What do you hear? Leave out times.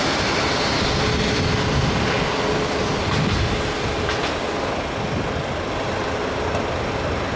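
Boeing 737-800 airliner landing: a steady rumble from its CFM56 jet engines and wheels as it touches down and rolls out along the runway.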